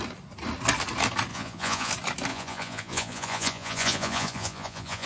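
Two people chewing crunchy Takis Fuego rolled tortilla chips with their mouths closed: a dense, irregular run of small crunches.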